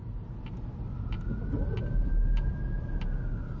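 Road and engine rumble inside a moving car's cabin, loudest about halfway through. A faint drawn-out whine rises slowly and eases off near the end.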